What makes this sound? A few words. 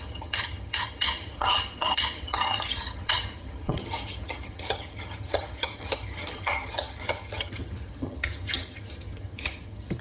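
spoon and jug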